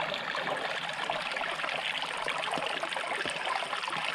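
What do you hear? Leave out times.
Shallow river water flowing steadily, an even rushing and trickling.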